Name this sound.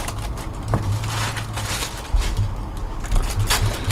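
foil wrapper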